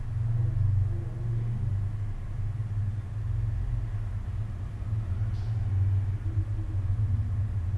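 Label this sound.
rumble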